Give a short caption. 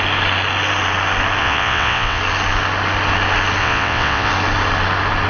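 Large John Deere tractor's diesel engine running steadily under load while pulling a plough through dry soil, a constant low drone with a noisy hiss above it.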